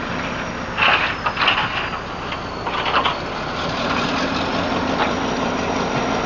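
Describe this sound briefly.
Railroad snowplow pushed by diesel locomotives approaching and passing close by. The locomotives' engines drone steadily and grow louder, and there is the rush of snow being thrown off the plow.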